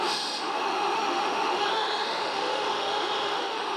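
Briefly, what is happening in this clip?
Working noises of a radio-controlled model crane: electric motors whining up and down in pitch as the load is hoisted and slewed, over a steady mechanical drone.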